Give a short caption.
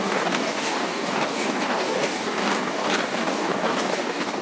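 Passenger train running along the track, its wheels clattering in quick, irregular clicks over a steady rumble.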